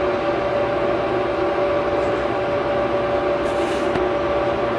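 FS class E652 electric locomotive at the head of a freight train, running with a steady, even hum. A brief hiss comes about four seconds in.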